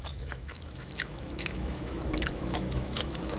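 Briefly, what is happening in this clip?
Close-miked eating sounds: crisp crunching bites into raw vegetables such as cucumber.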